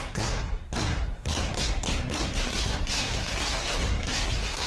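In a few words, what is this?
footsteps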